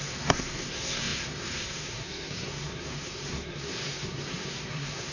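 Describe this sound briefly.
A cloth rubbing and brushing close to the microphone.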